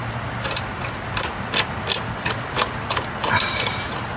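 Light metallic clicks and taps, about a dozen at uneven intervals, as a hand works at the bottom mounting bolts of a 2002 Acura RSX Type S starter motor. A steady low hum runs underneath.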